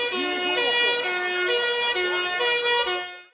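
Fire engine's two-tone siren, switching between a low and a high note about every half second, with a fainter wailing tone underneath. It cuts off shortly before the end.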